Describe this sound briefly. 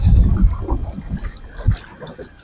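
Irregular knocks and thumps of someone moving about on a boat deck.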